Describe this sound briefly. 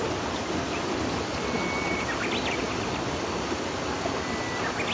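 River water running steadily, with small birds chirping over it in quick runs of short chirps and a few brief whistled notes.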